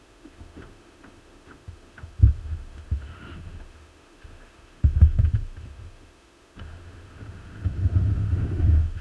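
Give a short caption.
Kayak being paddled: paddle strokes and water splashing along the hull over an uneven low rumble, with a few sharp knocks.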